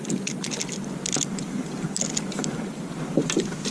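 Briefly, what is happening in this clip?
Small waves slapping against the hull of a fishing boat, with a steady low hum underneath and scattered sharp ticks and taps.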